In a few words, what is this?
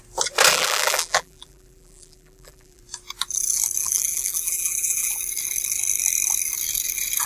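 wave demonstrator motor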